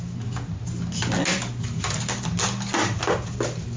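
Irregular clicks and light knocks from a Polaroid Countdown 70 folding camera being handled, the sharpest about three seconds in, over a steady low hum.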